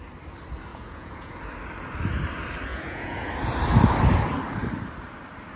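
A road vehicle passing by, growing louder to a peak about three and a half seconds in and then fading away.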